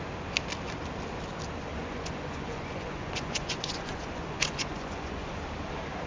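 Domestic goose biting and tearing a crisp lettuce leaf with its bill: faint, sharp crunching snaps, scattered one by one with a quick run of them about three and a half seconds in, over a low background hiss.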